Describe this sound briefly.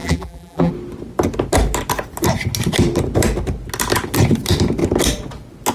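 9mm cartridges pressed one by one into a Ruger P89/P95 double-stack steel magazine through an orange PETG plastic speedloader.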